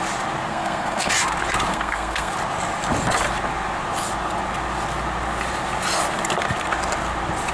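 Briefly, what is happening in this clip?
A sheet of paper being handled and shifted about, with scattered light rustles, clicks and knocks over a steady background hiss; the sharpest click comes late.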